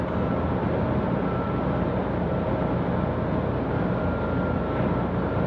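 Steady rumble and hiss of a large ship's machinery, with a faint high tone that comes and goes.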